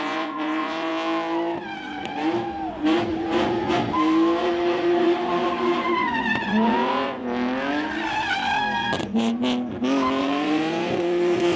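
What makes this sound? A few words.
drifting car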